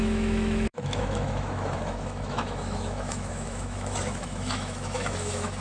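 An engine hum with steady tones, cut off suddenly about a second in. A loader's engine then runs steadily as the machine moves a long cedar log toward the sawmill.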